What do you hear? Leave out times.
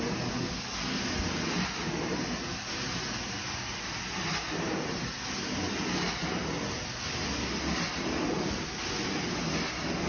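Carpet-extraction machine's vacuum pulling water up a long hose through a floor wand pushed across carpet, a steady rush that swells and eases with each stroke of the wand.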